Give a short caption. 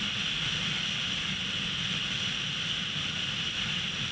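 Steady road and wind noise from a car cruising at highway speed: an unbroken high hiss over a low rumble.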